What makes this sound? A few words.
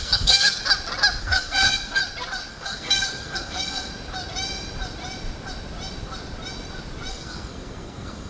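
goose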